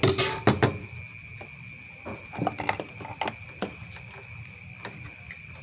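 Sharp plastic clicks and clatter of a washing machine's door-lock switch assembly being handled and worked by hand, in two flurries: one about half a second in and one from about two to three and a half seconds in. A steady high-pitched tone runs underneath.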